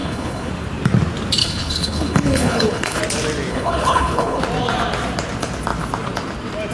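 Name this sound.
whistle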